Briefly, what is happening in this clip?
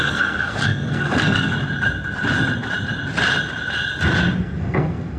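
Heavy drag chains on a launching ship's hull clanking and rattling as the hull slides down the slipway into the water.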